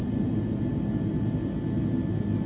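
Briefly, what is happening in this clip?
Steady cabin roar of a jet airliner climbing after take-off, heard inside the cabin: a loud, even engine and airflow drone heavy in the low end, with a few faint whining tones that drift slowly lower.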